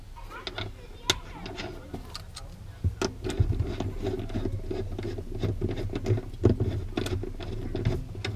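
Irregular clicks and metal knocks of a socket ratchet and seat hardware as a car's rear seat mounting bolts are worked loose.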